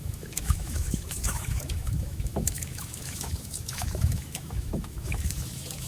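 Paddle strokes splashing in the water beside a small outrigger canoe, a few soft irregular splashes and knocks over a low rumble.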